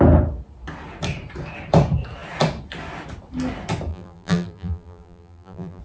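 Silicone spatula knocking and scraping against a glass mixing bowl as batter is tapped off it: two sharp knocks at the start, then lighter taps and scrapes every half second or so that die away near the end.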